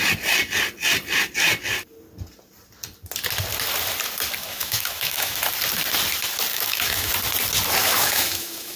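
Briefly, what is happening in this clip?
Hand saw cutting dead wood for firewood.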